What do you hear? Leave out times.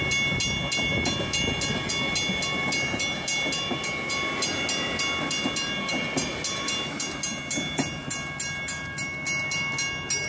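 Metra bilevel passenger cars rolling past at close range, their wheels running on the rails with several steady high-pitched ringing tones over the rumble.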